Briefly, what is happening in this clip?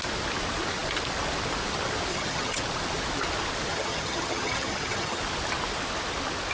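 Steady rush of running river water, with a few sharp clicks scattered through it.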